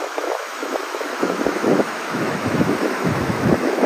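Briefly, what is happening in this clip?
Canada geese honking on and off over a steady rush of wind on the microphone and moving water.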